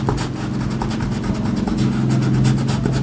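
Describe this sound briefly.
Paintbrush rubbing and scratching across a canvas in short, irregular strokes as acrylic paint is worked in, over a steady low hum.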